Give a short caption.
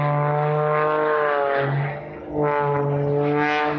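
Piston engine and propeller of an aerobatic monoplane, a loud drone whose pitch rises and falls again and again as the plane climbs, rolls and dives.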